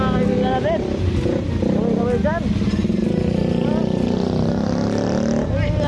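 A motorcycle engine idling close by, a steady low drone that comes up about one and a half seconds in.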